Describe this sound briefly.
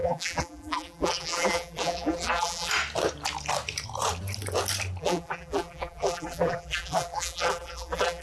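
Close-miked eating: chewing and crunching of oven-roasted chicken wings and shredded green onion.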